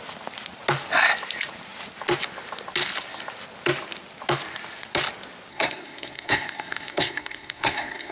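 Axe chopping into a log: a steady run of sharp blows, about three every two seconds after a short pause at the start, raising chips along the log for a nodya fire.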